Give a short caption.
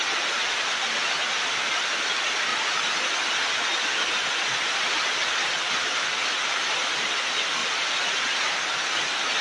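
Mountain waterfall: a steady, even rush of falling water that holds at the same level throughout, with no breaks or separate events.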